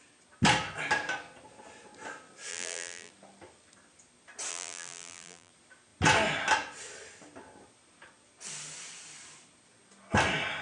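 Loaded weight plates hanging from a plumbing-pipe yoke squat bar set down on the floor at the bottom of Zercher squat reps: three heavy clanks, each with a short metal rattle from the pipe fittings, a few seconds apart, with quieter hissy rushes between.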